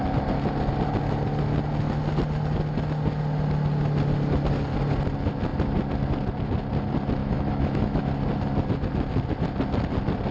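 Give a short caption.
Motorcycle engine running while riding at speed, its pitch shifting up and down with throttle and gears, over a steady rush of wind on a camera mounted by the front fork.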